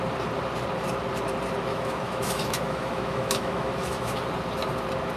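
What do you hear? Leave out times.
Scissors snipping through painted paper a few times, faint against a steady room hum.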